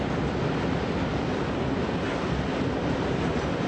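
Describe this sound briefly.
Freight train of hopper wagons passing on the rails.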